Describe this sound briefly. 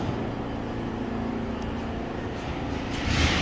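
R42 subway car standing at the platform, its equipment giving a steady rumble and hum.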